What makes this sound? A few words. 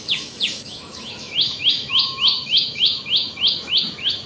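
bird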